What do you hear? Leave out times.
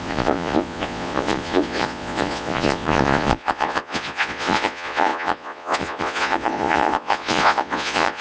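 Wind buffeting the microphone of a camera carried on a moving bicycle, mixed with frequent sharp clicks and rattles.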